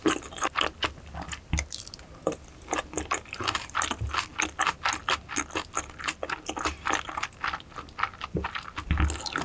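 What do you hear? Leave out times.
Close-miked eating sounds: wet chewing and biting with many small clicks, in bursts.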